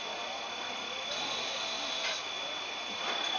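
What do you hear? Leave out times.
C58 steam locomotive standing at rest with steam hissing steadily under a thin, steady high whine.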